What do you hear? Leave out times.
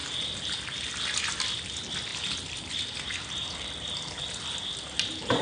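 Water poured in a steady stream from a pot into a wok of stir-fried vegetables and meat, splashing and trickling as the broth rises around the food. A steady high hiss runs behind it.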